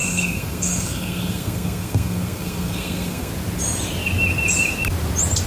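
A songbird singing twice: each phrase is a few short high notes followed by a buzzy trill lasting about a second, over a low steady hum. A sharp click comes about five seconds in, and a dull thump near the end.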